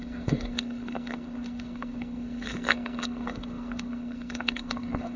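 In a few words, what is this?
card pack wrapper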